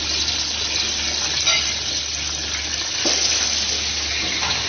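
Hot oil frying a whole sea bream in a pan: a steady sizzling hiss with a couple of sharper pops.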